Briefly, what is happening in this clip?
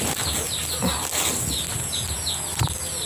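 Chickens clucking faintly with a few short calls, over a steady high hiss. A few brief rustles stand out.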